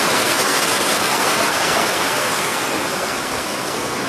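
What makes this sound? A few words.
ocean waves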